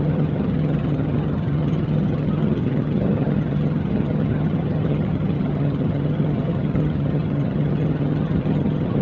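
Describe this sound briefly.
A motor engine running steadily at an even idle, a constant low hum, with people's voices in the background.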